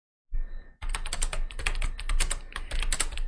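Typing on a computer keyboard: after about half a second of dead silence, a fast, irregular run of key clicks that goes on without a break.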